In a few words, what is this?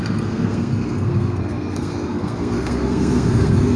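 vehicle engine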